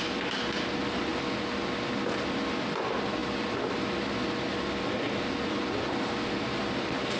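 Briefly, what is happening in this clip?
A loose steel truck hood being handled and test-fitted.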